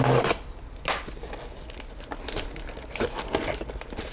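Plastic wrapping crinkling and tearing as it is pulled off a boxed power tool, with one sharp snap about a second in, then faint scattered crackles.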